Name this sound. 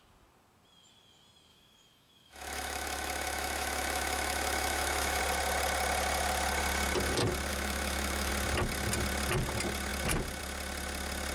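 diesel engine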